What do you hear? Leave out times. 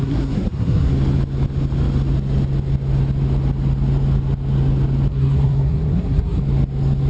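Robinson R44 Clipper II helicopter in flight, heard from inside the cabin: its six-cylinder piston engine and rotors make a loud, steady drone with a strong low hum.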